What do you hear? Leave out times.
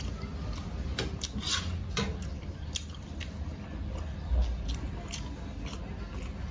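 Close-up chewing of a mouthful of rice and pork: wet mouth clicks and smacks, one after another.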